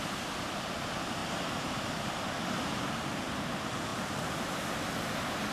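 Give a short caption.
Ocean surf breaking and washing up a sandy beach: a steady rushing wash that swells and eases gently.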